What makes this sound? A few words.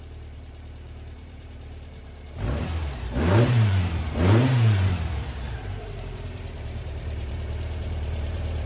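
car engine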